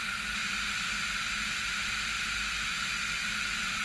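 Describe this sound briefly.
Diamond DA40 NG light aircraft's Austro AE300 turbo-diesel engine and propeller running steadily in flight: a constant drone with several steady tones and no change in power.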